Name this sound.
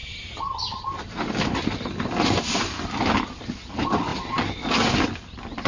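rustling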